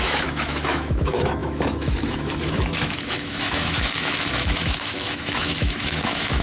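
Plastic bubble wrap and packing paper crinkling and rustling as hands unwrap a small bundle, a run of irregular crackles.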